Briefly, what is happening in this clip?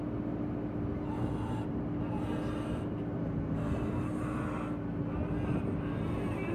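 The diesel engine of a JCB 3DX backhoe loader running steadily under load as its rear bucket digs into loose sandy soil. Two spells of scraping, hissing noise come from the bucket cutting and scooping the soil.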